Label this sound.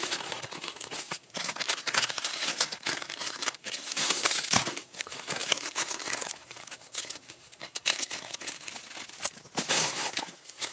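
rustling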